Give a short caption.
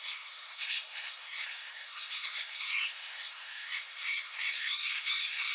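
Red-bellied macaw calling.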